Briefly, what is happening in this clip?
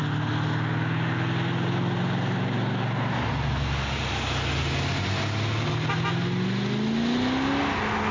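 BMW 540i (E34) 4.0-litre V8 engine driven hard. Its note holds steady and steps in pitch as it changes speed and gear, with road and tyre noise underneath.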